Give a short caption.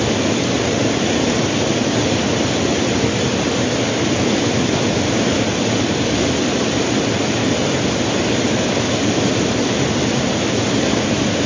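Small waterfall rushing steadily into a river pool, an even, unbroken roar of water.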